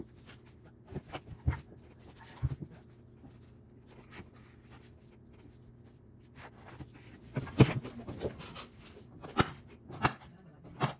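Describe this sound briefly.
Pencil scratching and a ruler shifting on a pine board, with scattered light clicks.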